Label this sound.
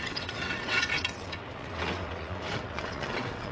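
metal objects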